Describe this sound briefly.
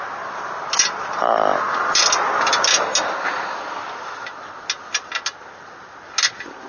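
Irregular sharp metallic clicks and clinks of a wrench working the oil pan bolts of a 2004 Saturn Ion.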